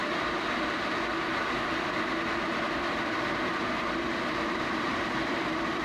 Boil water (Electric kettle)
The water boil in the electric kettle.
water, Bubble, Boil